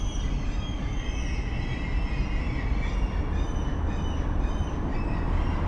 Stockholm, Crazy Seagulls
Crazy Seagulls echoing around the streets of Stockholm.